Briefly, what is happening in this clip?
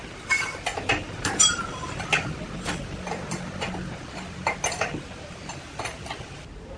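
Irregular metal clinks, clicks and knocks from a wood lathe's chuck being tightened with a chuck key onto a heavy bark-covered log.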